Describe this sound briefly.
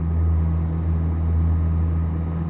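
Cabin drone of a Saab 340 in flight.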